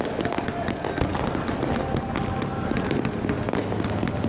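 Aerial fireworks display: shells bursting overhead in a dense, irregular run of bangs and crackling, several a second.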